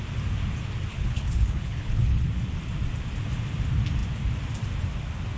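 Heavy rain falling steadily in a severe thunderstorm, over a low rumble that swells and fades, with a few sharp ticks.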